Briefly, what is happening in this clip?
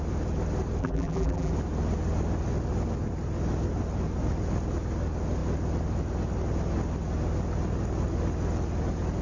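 Steady low drone of a river cruise boat's diesel engine under way, with wind noise over it.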